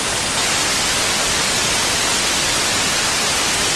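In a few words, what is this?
static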